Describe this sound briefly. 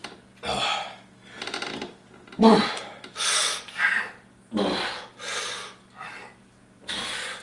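A man's forceful, effortful breathing through a max-rep set of bodyweight pull-ups.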